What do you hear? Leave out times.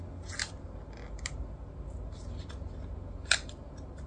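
Packaging being handled and opened.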